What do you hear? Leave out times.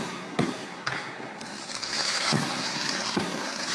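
Aerial fireworks shells bursting one after another in sharp bangs.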